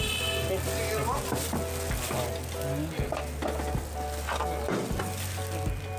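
Kue cubit batter sizzling in a hot kue cubit mould pan, with a few sharp metal clinks against the pan.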